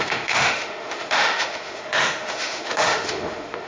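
A cutting board laid over brine in a plastic tub being pressed down, giving four sharp knocks evenly spaced less than a second apart, each fading quickly.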